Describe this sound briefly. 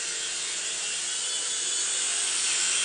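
Small radio-controlled toy helicopter flying.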